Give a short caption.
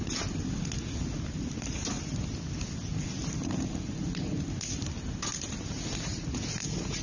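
Wood campfire crackling.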